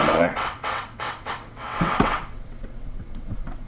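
Hands handling plastic puzzle tiles and strings on a desk: a rustle for the first two seconds or so, then a few light clicks and taps.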